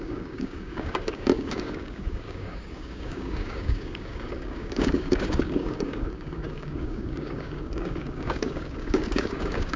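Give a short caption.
Riding noise from a bicycle on a rough surface: a steady low rumble from the tyres with frequent clicks and rattles.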